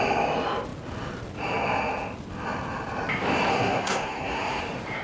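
A man breathing heavily in about four loud, rasping breaths roughly a second apart, panting from fright on waking from a nightmare. There is a single sharp click about four seconds in.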